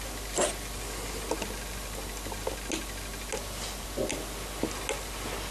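Uniden UH500SX UHF radio scanning through channels: a quiet run of sharp, irregularly spaced clicks and a couple of short blips, about half a dozen in all, over faint hiss.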